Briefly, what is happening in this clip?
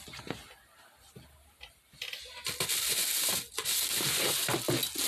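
A few light rustles and taps.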